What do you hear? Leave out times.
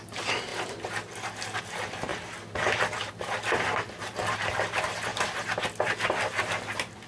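Wooden spoon stirring a thick ricotta, parmesan and egg mixture in a mixing bowl: irregular soft scrapes and taps with short pauses.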